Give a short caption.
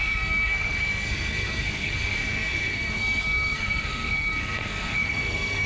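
Helicopter turbine engine and main rotor heard from inside the cabin: a steady, loud low rumble under a constant high-pitched turbine whine.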